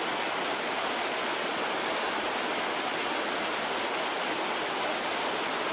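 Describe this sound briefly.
Whitewater of a mountain stream pouring over boulders in a small waterfall: a loud, steady rush of water that does not change.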